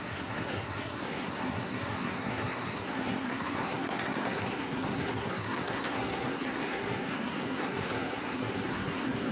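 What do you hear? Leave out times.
Model railway trains running past along the layout's track: a steady rattling running noise of small wheels and motors.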